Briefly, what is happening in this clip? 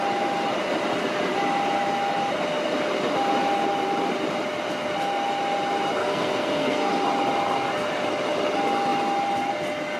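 Passenger trains rolling past on the tracks.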